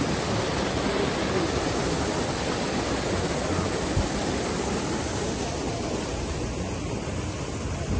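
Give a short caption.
Steady rush of falling water, as from a waterfall, holding even throughout.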